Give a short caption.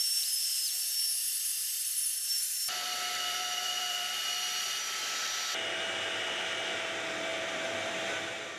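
Makita router on a Onefinity CNC machine carving particle board, with a dust-collection vacuum running: a steady high-pitched whine over a hiss.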